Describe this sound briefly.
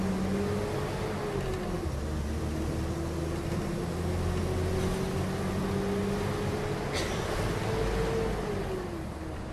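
Mercedes-Benz O500M city bus engine running while the bus is under way, heard from on board.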